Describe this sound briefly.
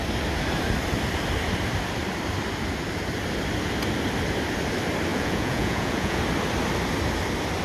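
Sea surf breaking and washing up a beach, with wind: a steady wash of noise with no single sounds standing out.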